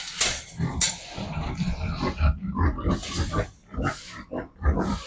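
Pigs in a pen grunting repeatedly, with two sharp, loud noises about half a second and half a second in.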